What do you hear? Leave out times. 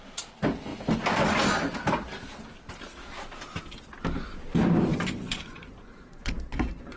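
Steel drain-snake cable rattling and scraping against the threaded cleanout as it is worked into a clogged inch-and-a-half kitchen drain line, in irregular bursts with knocks.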